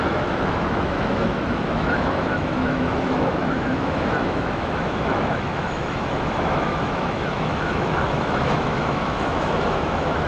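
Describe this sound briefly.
Jet engines of a Boeing 747-400 landing.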